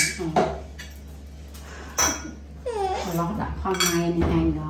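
Metal cutlery clinking against a plate and a stainless steel bowl in a few sharp clinks, the loudest near the start and another about two seconds in. A voice is heard in the second half.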